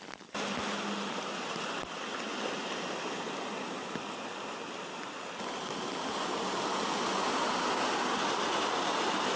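Heavy rescue truck driving through deep floodwater: a loud wash of surging, splashing water over a low engine rumble, building as the truck passes. A steady rush of water or rain noise comes before it, broken by a sharp click about two seconds in.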